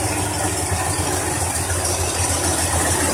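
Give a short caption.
A 1990 Ford F-150 pickup's engine idling steadily.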